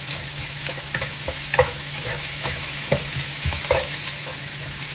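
Sliced mushrooms and onion sizzling in a hot nonstick frying pan while being stirred with a spatula, which clacks and scrapes against the pan a few times.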